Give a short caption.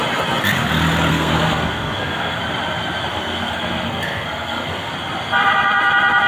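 Steady roadside traffic noise.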